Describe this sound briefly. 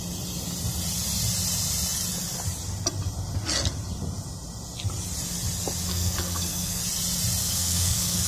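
Raw ground-beef hamburger patties sizzling on hot grill grates, a steady hiss, with a few clicks and scrapes as a metal spatula sets them down. A low steady hum runs underneath.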